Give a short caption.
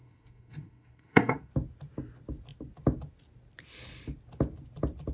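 Clear acrylic stamp block, with a rubber stamp mounted on it, tapped repeatedly against an ink pad to ink the stamp.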